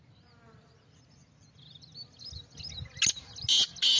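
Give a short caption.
Black francolin calling.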